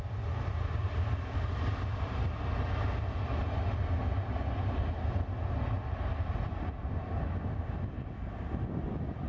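Boeing 737-700 decelerating down the runway just after landing, its CFM56 jet engines and rollout giving a loud, steady, low rumble that eases slightly near the end.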